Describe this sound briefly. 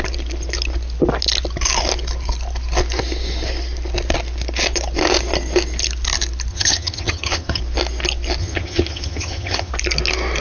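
Close-miked chewing and biting of sauced chicken wings, meat pulled off the bone, with irregular wet smacks and crunches.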